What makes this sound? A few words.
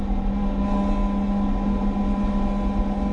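car engine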